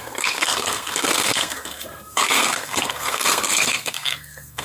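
Plastic play-food pieces and their plastic tray being handled, clattering and rustling in irregular bursts with short pauses between them.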